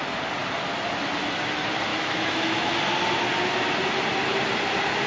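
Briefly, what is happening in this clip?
Busan Metro Line 1 train departing: a broad rumble of wheels on rails with electric traction motor whines that climb steadily in pitch as it gathers speed.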